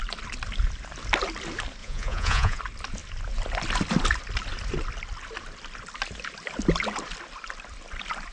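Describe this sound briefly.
Sea kayak paddling on calm sea water: the paddle blades dip and pull with repeated light splashes and drips, and water trickles along the hull.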